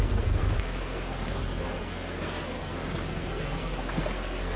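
Outdoor wind and water noise around a canoe on a river: a steady hiss over a low rumble. A heavier buffeting flutter stops about half a second in.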